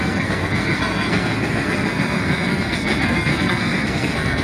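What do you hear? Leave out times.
Freight train's covered hopper and tank cars rolling past: a steady rumble and clatter of steel wheels on the rails.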